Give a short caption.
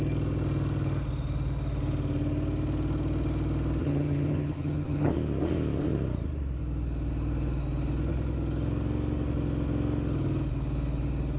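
Ducati Monster 1100 EVO's air-cooled L-twin running through a Termignoni exhaust, holding steady revs for much of the time.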